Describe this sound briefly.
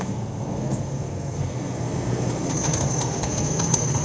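Honda Genio scooter engine running with its CVT cover off, the drive belt and pulleys spinning in the open.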